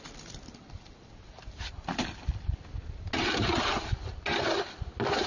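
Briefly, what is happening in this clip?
Shovel scraping and scooping through wet mud plaster in a metal basin, in a run of irregular scrapes and crunches.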